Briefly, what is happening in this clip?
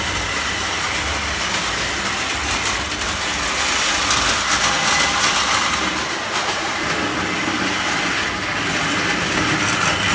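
Lionel O gauge toy train running on tinplate track, with a steady motor hum and the rumble of wheels on the rails.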